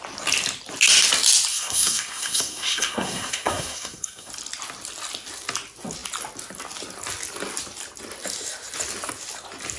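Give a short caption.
Eating sounds from hot khichdi eaten by hand: small wet, sticky clicks of chewing and fingers working the food.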